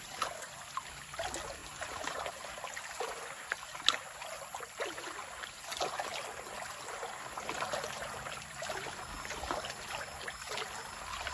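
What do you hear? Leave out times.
Water sloshing and trickling as a gold pan of sand and gravel is stirred by hand and swirled in a shallow stream, with gravel rattling and clicking in the pan.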